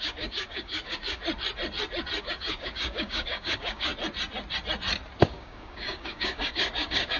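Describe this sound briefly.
Husqvarna folding pruning saw cutting through wood by hand, with rapid back-and-forth rasping strokes in three runs separated by short pauses. The coarse teeth make an aggressive cut, and there are a few sharp knocks along the way.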